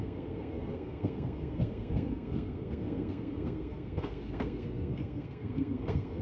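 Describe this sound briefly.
Passenger train running, heard from the open coach doorway: a steady rumble of the wheels.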